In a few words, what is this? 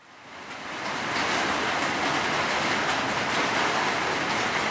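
rain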